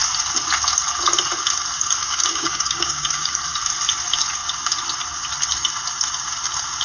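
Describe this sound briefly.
Canned tuna in oil sizzling in a hot nonstick frying pan as it is scraped in and stirred with a spatula.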